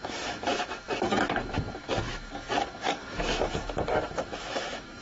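Hands sliding fabric and a cord of t-shirt yarn over a sewing machine's metal bed: soft, irregular rubbing and rustling with scattered small taps.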